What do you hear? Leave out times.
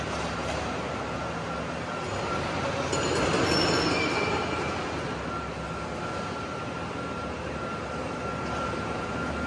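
Tracked excavator at work: heavy diesel engine running steadily under metallic scraping and squealing.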